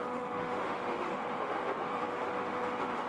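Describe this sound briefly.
JR East E231 series electric train running along the line: steady rumble of wheels on rail with faint clicks.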